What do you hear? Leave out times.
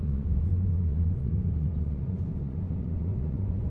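A car being driven: a steady low engine and road rumble.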